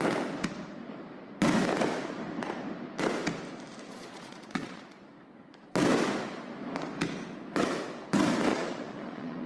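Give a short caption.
Aerial firework shells bursting in quick, uneven succession: a series of sharp bangs, each trailing off into a fading echo.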